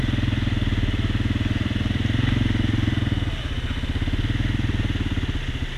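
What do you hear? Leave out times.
ATV engine running close under the rider, a continuous rapid chugging rumble.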